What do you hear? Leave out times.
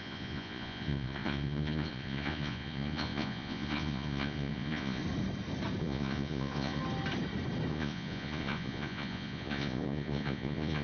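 Romanian CFR class 40 electric locomotive running light past, its wheels clicking irregularly over rail joints and points above a steady low rumble, with a steady high tone throughout.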